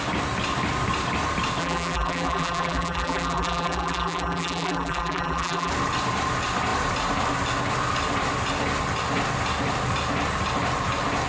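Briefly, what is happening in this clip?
ONDA UV flatbed label printing machine with die cutting running.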